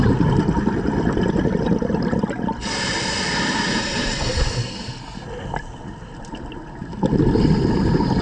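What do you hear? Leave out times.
A scuba diver breathing through a regulator underwater.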